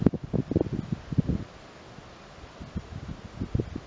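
Wind buffeting the microphone in irregular low gusts, heavy for the first second and a half, then easing, with a few more gusts near the end.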